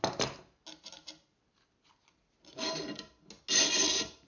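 Steel F-clamp's sliding jaw rasping along its bar as it is worked by hand: a short scrape just after the start and two longer rasps in the second half, the last one the loudest.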